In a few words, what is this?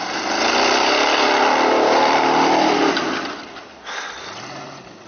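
truck engine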